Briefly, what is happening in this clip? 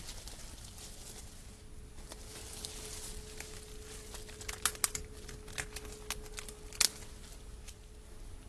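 Dry twigs and leaf litter crackling and rustling as gloved hands gather and break small sticks for kindling, with sharp snaps of breaking sticks.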